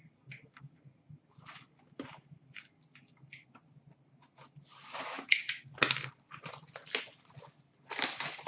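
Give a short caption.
A sealed box of hockey trading cards being torn open and its foil-wrapped packs handled.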